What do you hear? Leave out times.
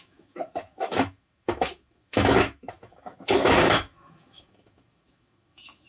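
Hard 3D-printed plastic terrain tiles clacking and clattering as they are picked out of a plastic storage bin and set into place.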